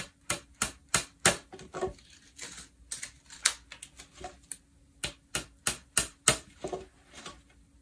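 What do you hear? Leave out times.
Hammer tapping wooden dowels into the holes of particleboard furniture panels.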